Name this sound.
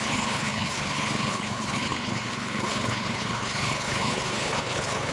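locomotive engine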